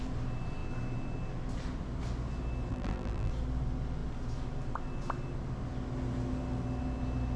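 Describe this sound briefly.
Steady low hum of a convenience store's refrigerated drink coolers and ventilation.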